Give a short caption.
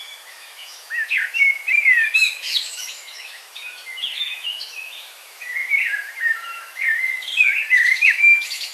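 Birds chirping in busy bursts of short, quick notes, with quieter stretches between.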